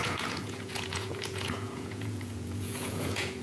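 Thin plastic food packet crinkling and rustling as slices are peeled out of it by hand, with scattered light clicks.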